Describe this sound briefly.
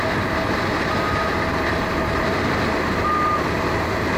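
Suzuki GZ150's single-cylinder four-stroke engine running steadily at road speed, mixed with constant wind and road noise.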